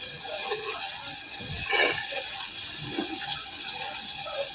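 Cooking water from pressure-cooked black chickpeas draining through a steel strainer into a bowl: a faint trickling and dripping.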